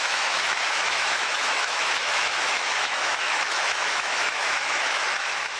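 Audience applauding at the close of a speech: dense, steady clapping that dies away near the end.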